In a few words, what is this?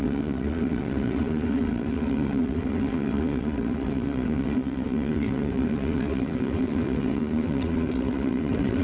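hammer and anvil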